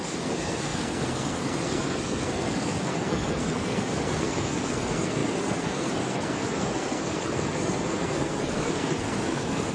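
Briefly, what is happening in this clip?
2011 tsunami water surging and churning through a harbor and over a seawall: a loud, steady rush of water.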